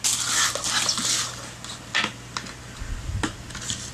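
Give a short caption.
Handling of a plastic Blu-ray case and its cardboard slipcover: scattered clicks and taps, brief sliding rustles as the slipcover goes back on, and a couple of soft thuds as the case is set down on the table.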